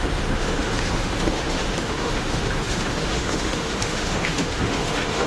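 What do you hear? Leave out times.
Heavy rain falling steadily, a dense patter of drops hitting hard surfaces.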